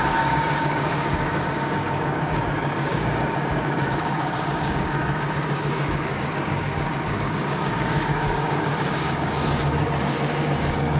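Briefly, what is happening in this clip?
Wet bead mill and its feed pump running: a steady electric-motor hum and whir from the machinery, with the level swelling slightly now and then.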